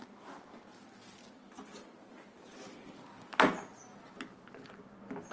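Plastic paint bottles handled and knocked against a table: one sharp knock about three and a half seconds in, then a few lighter clicks.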